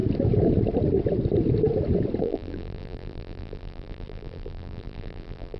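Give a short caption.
Scuba regulator exhaust bubbles heard underwater.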